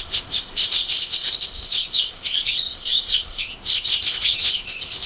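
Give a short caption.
Lark singing.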